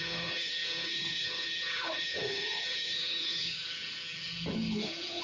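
Permanent-makeup tattoo pen running with a steady high-pitched buzz as its needle traces eyeliner on a practice skin pad.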